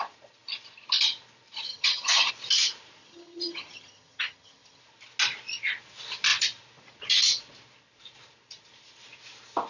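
Paper and double-sided tape being handled at desks: irregular short, scratchy rustles and tears, coming in quick clusters with brief gaps between.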